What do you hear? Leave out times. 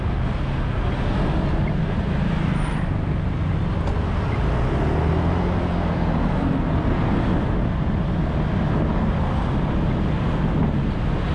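Steady road and traffic noise from riding a motorbike through town traffic: a continuous low engine drone and rumble, with cars and a bus close by.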